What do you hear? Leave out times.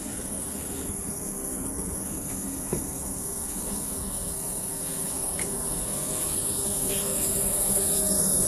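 Deutsche Bahn Intercity coaches rolling slowly past a platform.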